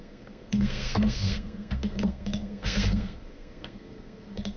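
Computer keyboard keys pressed in short irregular clusters of clicks, shortcut keystrokes while working in 3D software, with a couple of brief soft hisses in between.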